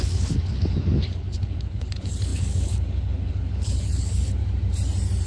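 Aerosol can of red dye penetrant hissing as it is sprayed onto a weld in a series of short bursts with brief pauses between, applying the penetrant stage of a dye penetrant weld test. A steady low hum runs underneath.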